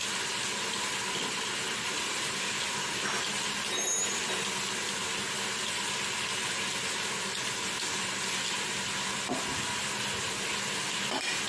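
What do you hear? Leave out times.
Food frying in a pot with a steady sizzle, broken by a few light clicks and scrapes.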